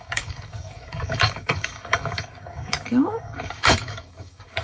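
A hand-cranked mini die-cutting machine winding acrylic cutting plates through its rollers with a low rumble and handle clicks. This is followed by knocks and clatter as the plates are taken out, with one sharp knock about three and a half seconds in.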